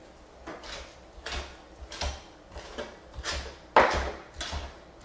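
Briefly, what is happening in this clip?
Large kitchen knife chopping cooked beef on a plastic cutting board.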